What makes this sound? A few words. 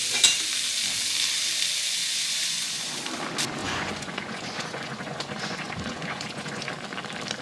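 frying pan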